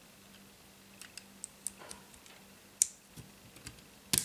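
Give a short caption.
Lego Technic plastic parts being handled and snapped together.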